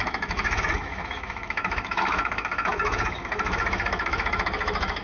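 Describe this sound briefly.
Powertrac farm tractor's diesel engine running while pulling a rear-mounted implement through soil.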